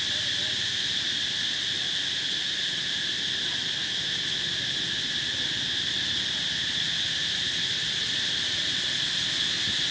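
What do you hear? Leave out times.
Steady chorus of insects, a continuous high-pitched drone that never breaks.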